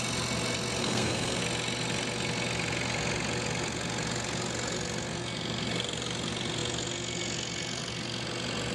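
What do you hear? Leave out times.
Excalibur scroll saw running with its blade cutting a thin wooden board: a steady mechanical hum.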